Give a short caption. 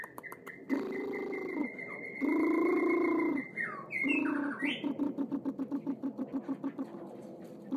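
Caged magpie and black-throated laughingthrush whistling and calling: varied clear whistled phrases and gliding notes, with rapid rattling trills.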